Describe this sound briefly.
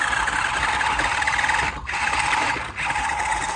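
Hobby-grade RC dump truck running, a steady whir from its electric drive motor and gears, cutting off briefly several times.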